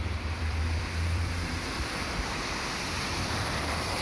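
Wind buffeting the microphone, a low rumble in the first half, under a steady outdoor hiss that grows stronger toward the end.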